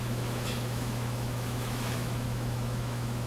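A steady low hum with room hiss, and a few faint rustles about a half and two seconds in.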